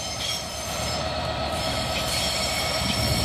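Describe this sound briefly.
Class 66 diesel locomotive moving slowly as a light engine, its two-stroke V12 diesel running with a steady drone while its wheels squeal on the rails, the high squeals coming and going.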